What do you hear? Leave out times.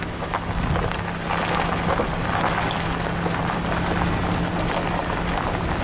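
Van driving over a gravel track.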